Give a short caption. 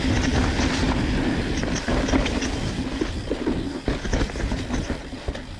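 Mountain bike rolling fast down a rooty, rocky dirt trail: tyres rumbling on the ground and the bike rattling.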